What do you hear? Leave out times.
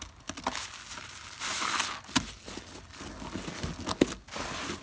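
Soap-soaked sponges squeezed by hand in foamy water: wet squelching with crackling, popping suds.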